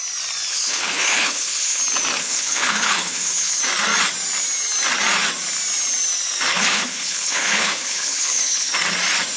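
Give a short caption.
Electric drill with a large bit deburring the vent holes of a steel amplifier-case panel one after another, so the hole edges come out smooth rather than rough.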